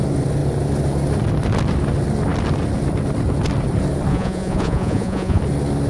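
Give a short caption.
Air force helicopter's rotor and turbine engine running loud and steady as it hovers and descends to land.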